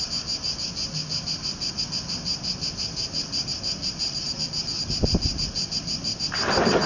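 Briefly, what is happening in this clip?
Steady chorus of insects in a fast, even pulse throughout.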